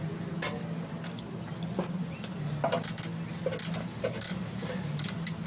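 Spanner working loose the top nut of a rear shock absorber from under a van: irregular small metallic clicks and taps, several in a cluster in the second half.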